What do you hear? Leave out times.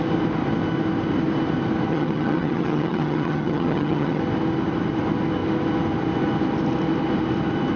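Steady cabin noise inside a Boeing 737-800 in flight: the drone of its CFM56-7B turbofan engines and the rush of air past the fuselage, a constant hum with a few fixed tones in it.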